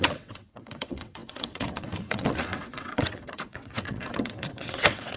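Clear plastic blister packaging crinkling and crackling as it is handled and pulled apart: a dense, irregular run of clicks and pops.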